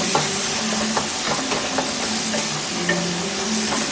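Wooden spatula stirring a thick mash of raw mango in mustard and poppy seed paste in a metal kadai, with scattered scrapes and knocks against the pan over a steady frying sizzle.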